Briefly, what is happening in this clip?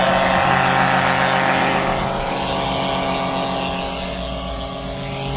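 Small 12 V electric oil extractor pump switched on and running with a steady motor whine.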